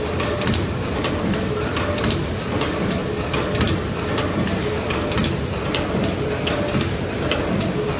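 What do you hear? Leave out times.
Non-woven spa bed sheet folding and cutting machine running steadily.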